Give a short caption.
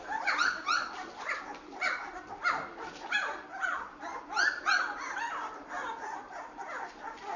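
Two-week-old Bernese mountain dog puppies whining and squealing.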